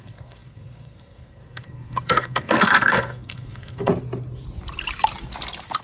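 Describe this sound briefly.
Water splashing and dripping as a hand dips into and stirs a plastic tub of water.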